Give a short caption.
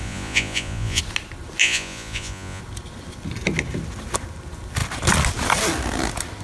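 A few sharp clicks of a screwdriver working at a Land Rover LR3's plastic-and-metal bonnet latch.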